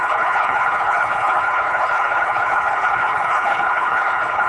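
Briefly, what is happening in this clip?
Model diesel locomotive's onboard sound running steadily: a thin, even engine drone made of several steady tones with little bass.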